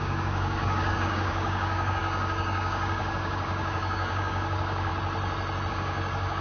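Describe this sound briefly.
Kubota DC-70 combine harvester's diesel engine running steadily.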